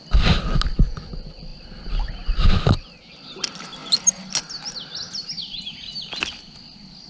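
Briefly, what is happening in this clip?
Scattered knocks, clicks and a few heavy thumps from moving about on a bass boat's deck and handling a fishing rod and reel, over a faint steady high-pitched tone.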